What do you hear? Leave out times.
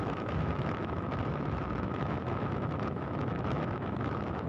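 Steady wind rush on the microphone and road noise from a vehicle moving at speed, with a thin steady whine over it.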